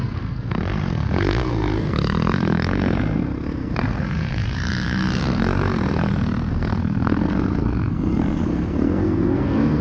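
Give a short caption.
Motocross bike engine at race pace, heard from the bike itself, revving hard and dropping back again and again, its pitch climbing and falling with each throttle change.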